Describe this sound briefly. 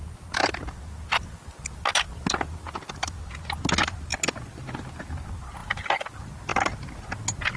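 Irregular clicks and light taps of a 7-inch LED headlight and its metal mounting ring being handled and pressed into a motorcycle fairing.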